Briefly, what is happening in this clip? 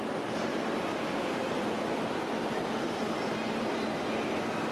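JR Tokaido Line local train at the platform, a steady, even rumble with a faint hum and no sharp events.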